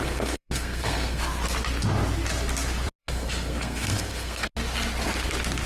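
Sheet of paper rustling and crackling in short, scattered crinkles as it is folded and creased by hand, with a few soft knocks of hands pressing on the table over a steady low hum. The sound cuts out briefly a few times.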